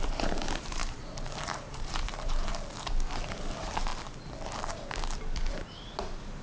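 Silicone spatula folding whipped egg whites into thick cake batter in a glass bowl: irregular soft squelches and crackles of the airy foam, several a second, thinning out near the end.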